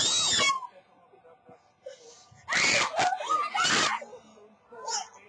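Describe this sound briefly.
A young person screaming loudly in disgust.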